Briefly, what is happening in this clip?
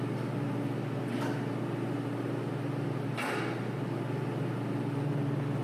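Band saw being taken apart by hand.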